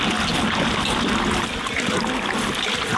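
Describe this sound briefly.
Goat curry bubbling wetly in a large copper pot over a wood fire, with many small pops and splashes as the last chopped tomatoes and greens go in and a wooden paddle stirs it.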